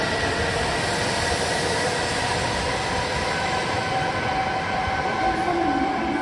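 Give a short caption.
E5 series Shinkansen train running along an underground station platform. A steady high whine holds for most of the time over the rolling noise, and a hiss grows louder past the two-thirds mark.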